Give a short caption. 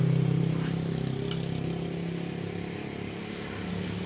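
Small electric wire-rope hoist running as it lowers a hanging wheelbarrow.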